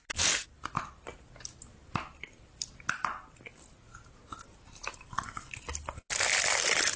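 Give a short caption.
Close-miked eating sounds.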